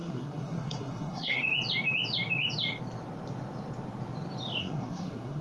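A songbird singing faintly: a quick run of four falling whistled notes, with single falling chirps before and after.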